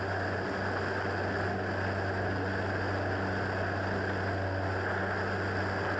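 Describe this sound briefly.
Onboard sound of an Airfield 1400mm T-28 RC warbird in flight: its electric motor and propeller whine steadily.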